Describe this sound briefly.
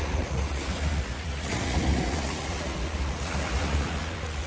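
Small sea waves washing in over a pebble beach in slow surges, with wind rumbling on the microphone.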